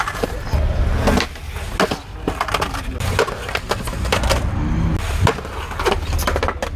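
Skateboard wheels rolling on concrete with a low rumble, broken by about eight sharp wooden clacks of the board: pops, slams and the deck clattering on the ground after a bail.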